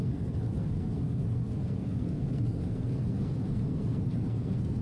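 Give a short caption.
Airbus A330 jet airliner heard from inside the cabin during its takeoff roll: a loud, steady low rumble of engines and runway noise.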